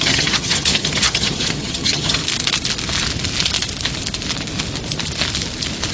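A mass of burning matchsticks crackling: a dense, irregular stream of small pops and snaps.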